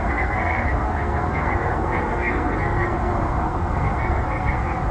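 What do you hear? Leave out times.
A colony of European bee-eaters calling: many short, rolling calls repeated over and over and overlapping in a continuous chorus, over a steady low rumble.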